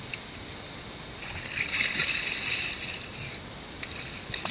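A hooked red drum thrashing at the surface beside a kayak, splashing the water for a couple of seconds. A few sharp clicks follow near the end.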